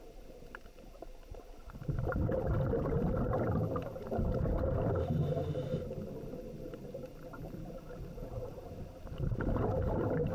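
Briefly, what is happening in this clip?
Scuba diver breathing through a regulator, heard underwater.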